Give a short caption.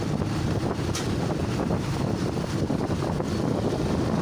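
Car engine and road noise heard from inside the cabin while driving in city traffic: a low, steady rumble.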